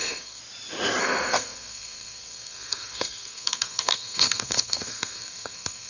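Steady high insect buzz from the surrounding woods, with a quick run of sharp clicks and knocks about halfway through.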